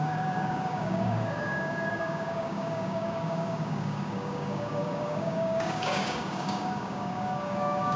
two slide projectors at work in an exhibition, and the soundtrack of a video
(PCM D-50)
2 September 2012, 15:00